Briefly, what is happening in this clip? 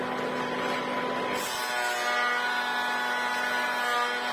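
Elu DAH 176 combination woodworking machine running loud and steady with a high whine as its cutter block planes pine boards fed through the thicknesser.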